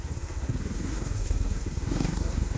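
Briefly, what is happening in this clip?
Trials motorcycle engine running steadily at low speed over rough rocky ground.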